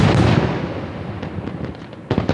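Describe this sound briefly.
Fireworks display.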